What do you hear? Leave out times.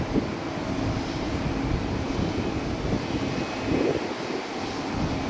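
Wind buffeting the microphone over the steady hum of distant aircraft engines.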